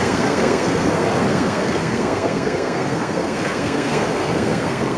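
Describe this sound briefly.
Ocean surf breaking and washing up onto a sandy beach.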